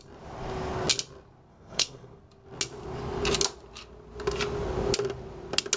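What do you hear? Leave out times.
Two counterfeit Beyblade spinning tops (Galaxy Pegasus and Hell Kerbecs) battling in a clear dish. They make a faint spinning whir and hum, broken by irregular sharp clacks as the tops strike and scrape against each other and the dish wall.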